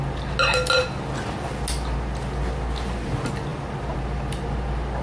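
Utensils clinking against glass bowls: two ringing clinks about half a second in, another sharp tap a second later, then a few lighter taps.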